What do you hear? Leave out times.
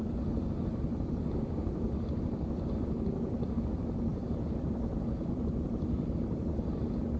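A steady, low motor drone with a constant hum, even in level throughout.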